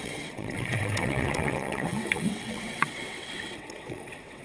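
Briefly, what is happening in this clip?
Scuba regulator exhaust bubbles as a diver breathes out underwater: two long bubbling exhalations.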